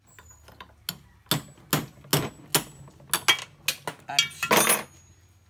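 Metal pump parts and hand tools being handled on a workbench while a Jetmatic pump is taken apart: about a dozen irregular sharp knocks, stopping about four and a half seconds in.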